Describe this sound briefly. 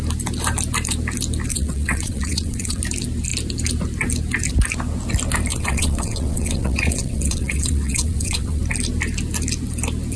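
Siamese cat lapping water from a glass bowl: a quick, faint run of small wet ticks.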